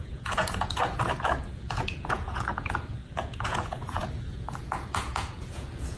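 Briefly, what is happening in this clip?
Potassium chloride salt substitute being poured and stirred by hand into water in a plastic tub: irregular bursts of scraping and clicking of fingers and grains against the plastic, with water swishing.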